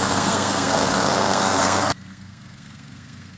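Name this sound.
lawn tractor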